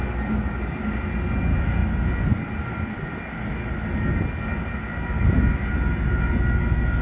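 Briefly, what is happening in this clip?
US Army 3GS21B genset switcher locomotives, powered by three diesel generator sets, rumble past a grade crossing.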